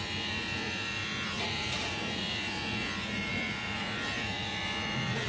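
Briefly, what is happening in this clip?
Corded electric pet clippers buzzing steadily as they shave matted fur off a cat, with a few short sharp clicks along the way.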